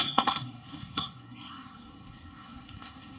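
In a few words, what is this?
clinking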